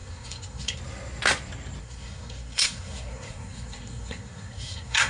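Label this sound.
impact gun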